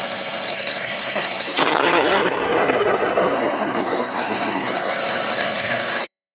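Antique cannon firing a single salute shot about one and a half seconds in: a sharp bang followed by a long echoing rumble that slowly fades, then the sound cuts off suddenly near the end. It is the third round of a three-shot salute.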